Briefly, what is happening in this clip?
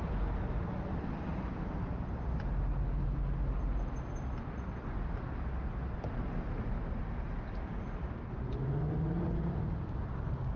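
City road traffic heard from a bicycle: motor vehicle engines running under a constant low rumble.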